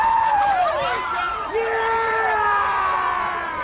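A group of people yelling from across a pond: long drawn-out hollers that slide down in pitch, with several voices overlapping.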